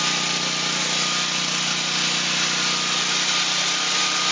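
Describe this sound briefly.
Generac XG8000E portable generator's engine running steadily just after an electric-key cold start on full choke, its first run in about three months. A steady hum with a thin high whine that comes and goes.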